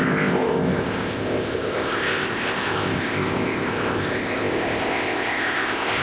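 Racing motorcycle engines at high revs as a group of bikes approaches on a circuit, several engine notes overlapping, their pitch rising and falling.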